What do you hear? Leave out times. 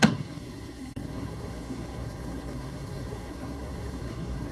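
Kitchen clatter from a pot of simmering curry: a wooden spatula knocks on the pot a couple of times.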